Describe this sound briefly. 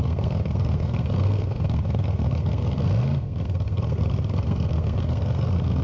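1963 Ford Falcon drag car's engine idling, with a few quick throttle blips that rise and fall in pitch.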